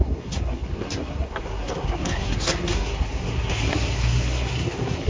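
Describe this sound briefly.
Wind buffeting the microphone.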